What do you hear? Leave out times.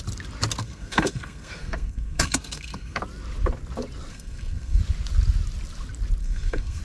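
Gill net being hauled in from the water: irregular splashes and knocks.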